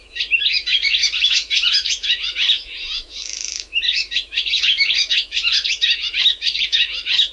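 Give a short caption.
Barn swallows singing: bouts of rapid twittering warbles and rattles broken by short pauses.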